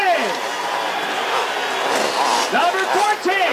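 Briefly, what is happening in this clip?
A stadium PA announcer's voice, drawn-out and echoing, continuing the rider introductions.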